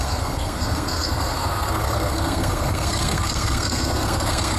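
Class 33 diesel-electric locomotive with its Sulzer eight-cylinder engine, heard as a low, distant rumble that slowly grows louder as the train approaches.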